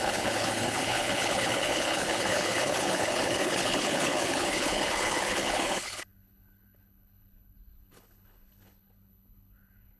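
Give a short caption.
Cordless brushless drill driving a chainsaw attachment, its chain cutting through wood: a steady motor whine under the chain's rasp.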